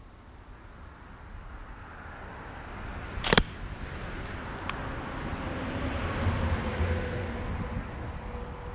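A rubber-band fishing slingshot firing a line-tethered arrow: one sharp, loud snap a little over a third of the way in as the bands release, then a faint click just over a second later. A rushing noise with a low rumble builds up around the shot and stays through the rest.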